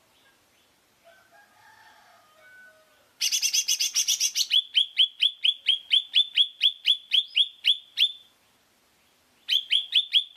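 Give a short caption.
Cucak ijo mini (a small leafbird) singing in separate phrases.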